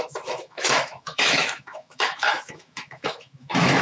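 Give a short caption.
Shrink-wrap crinkling and tearing as a sealed box of hockey cards is unwrapped, along with the rustle and knocks of the cardboard box being handled and opened.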